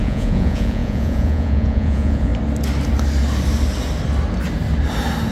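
A steady low hum or rumble of workshop machinery, with a few faint ticks.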